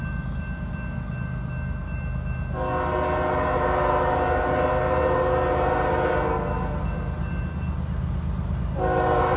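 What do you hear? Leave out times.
Lehigh Valley heritage diesel locomotive 8104 (a Norfolk Southern ES44AC) blowing its multi-chime air horn as it approaches a grade crossing, over the low rumble of the engine and train. The horn gives two long blasts, a short one and another long one, the standard grade-crossing signal. It ends with a quick run of short toots as a horn show.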